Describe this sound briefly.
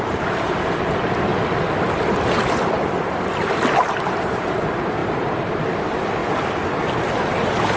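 Small Black Sea waves breaking and their foamy wash running up over the sand in a steady rush of surf. A few short, sharp clicks cut through it now and then.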